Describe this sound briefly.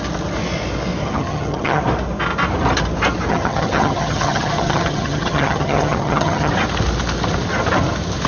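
JCB backhoe loader's diesel engine running under load while its bucket digs into and breaks rock, with irregular cracking, scraping and clattering of stones throughout.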